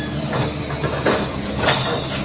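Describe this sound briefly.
Caterpillar hydraulic excavator running steadily under load.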